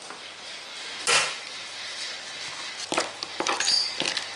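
A sharp clack from a pair of scissors about a second in, then a metal spoon scraping and tapping in a plastic jug in a quick run of small clicks as a thick bait paste is stirred.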